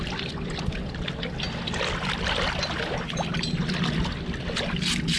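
Shallow seawater trickling over a rocky shore, over a steady low hum. Near the end comes a quick run of small crackles as a sea urchin's shell and spines are broken open by hand.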